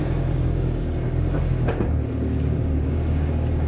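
Kato crawler excavator's diesel engine running steadily; its note shifts about two seconds in. Just before the shift there is a short falling squeak.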